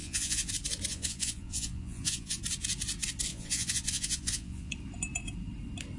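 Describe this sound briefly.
Foam sponge dabbing paint onto a glass bottle: faint, quick crisp pats in rapid runs with short pauses.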